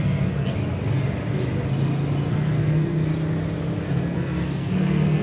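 Mother cat purring steadily, a low, rapidly pulsing rumble, while her kittens nurse.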